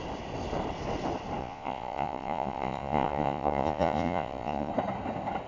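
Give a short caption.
Small saddle-tank steam locomotive passing slowly, its exhaust chuffing and the train rumbling and clanking along the rails.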